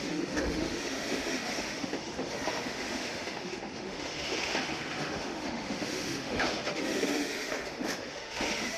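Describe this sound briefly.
A long rake of Indian Railways BCNA covered bogie freight wagons rolling past, their steel wheels rumbling and clattering on the rails.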